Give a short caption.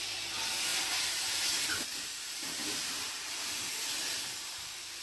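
Compressed air hissing steadily from a Quik-Shot pneumatic inversion unit while it drives a calibration tube into a cured-in-place pipe liner.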